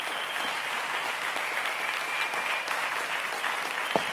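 Audience applauding steadily at the end of a talk.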